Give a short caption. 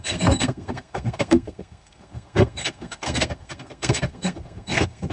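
Hands-on work at a van's sheet-metal wall: many sharp knocks, clicks and scrapes of boards being handled and pressed into place.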